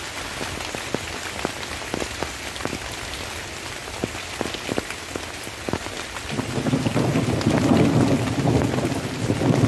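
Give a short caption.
Light rain falling steadily.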